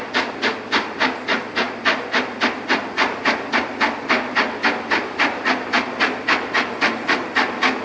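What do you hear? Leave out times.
Ex-LMS Princess Coronation class 4-6-2 steam locomotive 46233 Duchess of Sutherland working hard uphill under load.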